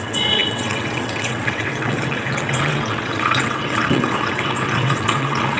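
Dark palm jaggery coffee decoction trickling in a thin stream from a steel pan into a steel vessel, poured slowly so the settled sediment stays behind.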